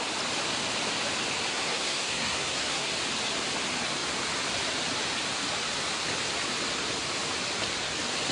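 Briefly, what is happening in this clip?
Steady rushing of a forest stream and waterfall spilling over boulders.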